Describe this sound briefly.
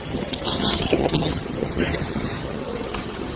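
Footsteps on dry leaf litter: irregular crunching and rustling steps on a forest floor.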